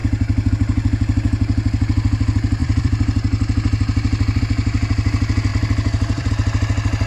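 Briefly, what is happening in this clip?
Honda NX250 Dominator's single-cylinder four-stroke engine running at a steady pace while the bike is ridden along a dirt and gravel track.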